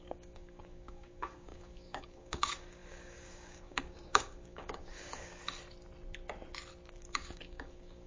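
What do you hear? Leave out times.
Close-miked chewing while eating coconut curry.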